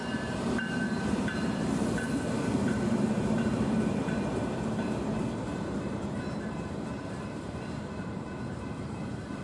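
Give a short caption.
Double-stack intermodal freight train rolling past, its wheels and cars making a steady rumble and clatter.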